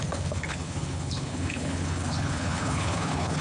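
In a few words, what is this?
vehicle engine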